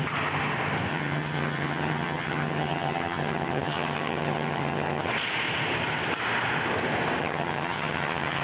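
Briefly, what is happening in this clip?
Steady loud hum and hiss of indoor ice-rink machinery, with a low drone throughout and a few faint knocks from hockey sticks and skates on the ice.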